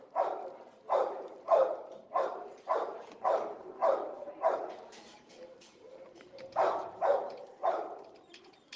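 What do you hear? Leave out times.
A dog barking over and over in quick runs.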